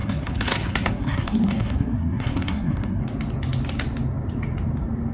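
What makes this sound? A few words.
candy wrapper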